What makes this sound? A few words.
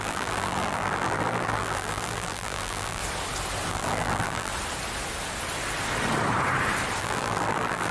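rain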